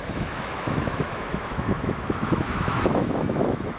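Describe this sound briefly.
Airbus A320 jet engines (two IAE V2527-A5 turbofans) at approach power as the airliner flies past on final approach.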